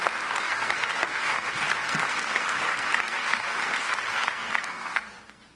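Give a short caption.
Large audience applauding steadily.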